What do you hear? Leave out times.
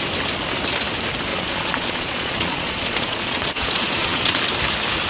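Heavy rain falling steadily during a thunderstorm.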